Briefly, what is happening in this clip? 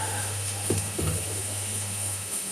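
Cumin seeds and dal sizzling gently in hot oil in a kadai: the tempering (tadka) for a potato dosa filling.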